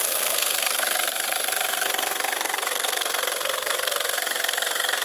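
Parkside 20V cordless jigsaw running steadily, its reciprocating blade cutting through a board of laminate flooring with a fast, even rasping buzz.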